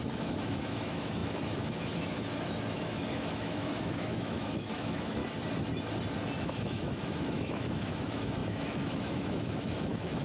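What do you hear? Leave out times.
Cabin noise of an SETC AC seater-cum-sleeper bus cruising at highway speed: a steady engine drone under continuous road and wind noise, with no change in pace.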